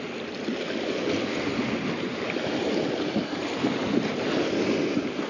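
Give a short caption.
Small lake waves washing and breaking against a rocky, sandy shore, a steady wash with wind buffeting the microphone.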